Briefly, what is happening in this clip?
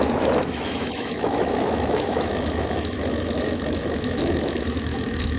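Road bike rolling on asphalt, heard from a handlebar-mounted camera: steady tyre and wind noise.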